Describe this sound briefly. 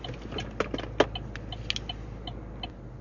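A car's low rumble fading as it slows and pulls over.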